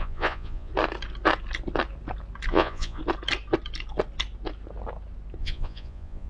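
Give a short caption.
Close-miked mouth sounds of chewing enoki mushrooms from a chili-oil broth.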